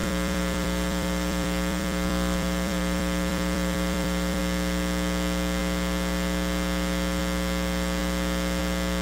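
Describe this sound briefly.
Steady electrical mains hum in the audio feed, a buzzy drone made of many evenly spaced tones, unchanging throughout.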